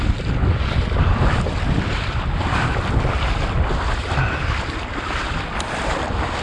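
Wind rumbling on the microphone, with the uneven slosh of someone wading through shallow marsh water.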